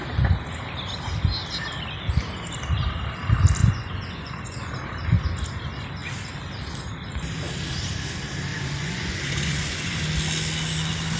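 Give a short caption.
Outdoor ambience with birds chirping and irregular low thumps on the phone's microphone.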